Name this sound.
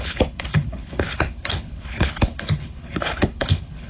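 trading cards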